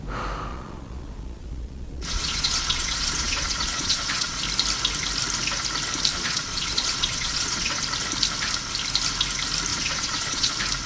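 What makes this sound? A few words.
water tap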